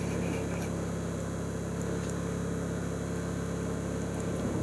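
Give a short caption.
Motorcycle engine running at a steady cruising pace, heard as an even low drone with a faint haze of road and wind noise.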